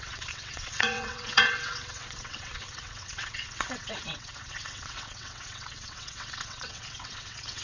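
Chicken pieces frying in oil in a metal wok over a wood fire, a steady sizzle, with a spatula scraping and turning the pieces where they are sticking to the pan.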